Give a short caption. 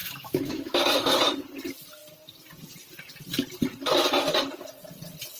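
Dishes being washed by hand in a stainless steel kitchen sink: water splashing.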